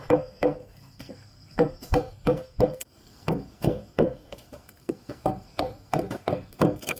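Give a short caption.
Wooden mallet striking a wood chisel, chopping a mortise into a timber beam.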